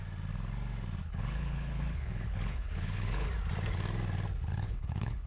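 Adventure motorcycle engine running while riding a dirt trail, its pitch rising and falling with the throttle, over wind noise. A few short knocks come near the end.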